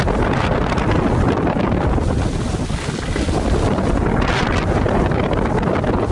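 Wind rushing over the microphone of a camera carried by a moving skier, mixed with skis hissing over snow; a brief louder scrape of skis about four and a half seconds in.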